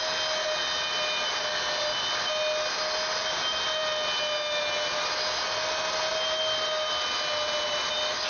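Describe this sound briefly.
Electric router running at high speed with its bit cutting into a wooden panel: a steady high motor whine over the hiss of wood being routed away. The pitch steps slightly a few times.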